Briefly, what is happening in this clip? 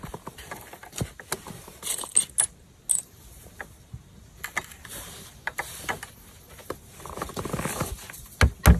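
Hand-tool blows on wood while a wooden door is built.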